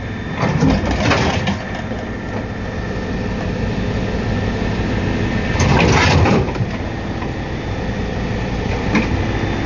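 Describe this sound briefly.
Mini excavator's diesel engine running steadily under hydraulic load, with scattered metal clanks and knocks as the machine levers itself up onto a dump truck's bed.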